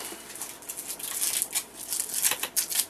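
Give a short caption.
White plastic mailing envelope being torn open by hand.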